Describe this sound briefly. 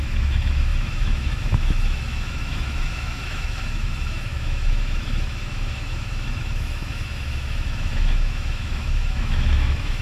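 Can-Am Spyder ST Limited's V-twin engine running steadily under way.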